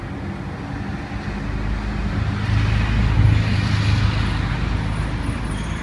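A road vehicle passing close by over steady traffic noise, its low rumble and tyre noise swelling to loudest about three seconds in, then slowly fading.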